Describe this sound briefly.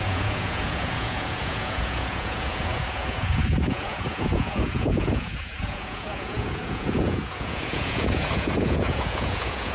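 Outdoor city street ambience.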